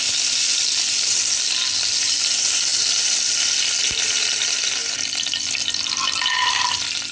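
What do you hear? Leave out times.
Desi ghee sizzling in a steel pan as chopped cashews, walnuts and raisins fry in it, the first step of browning dry fruits for suji halwa. A wooden spatula stirs, scraping and tapping on the pan.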